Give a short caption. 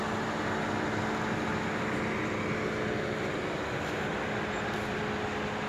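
Steady hum of car engines and traffic.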